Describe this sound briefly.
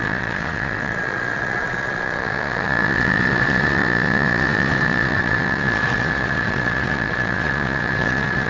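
RC floater jet's motor and propeller heard from the onboard camera, a steady high whine over wind rush.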